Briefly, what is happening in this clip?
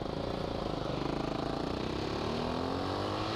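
Quad bike engines under way, the revs climbing and falling back again and again as the ATVs accelerate along the road.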